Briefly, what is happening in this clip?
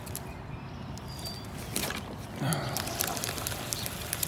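Close handling noise from a fishing rod and spinning reel.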